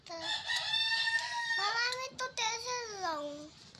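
A long high-pitched call: a short note, then a high note held for about a second and a half, then falling in pitch over the next two seconds.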